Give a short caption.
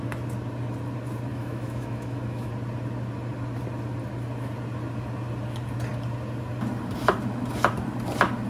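Kitchen knife slicing an onion on a cutting board.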